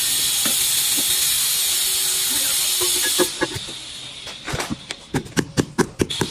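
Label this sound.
rubber mallet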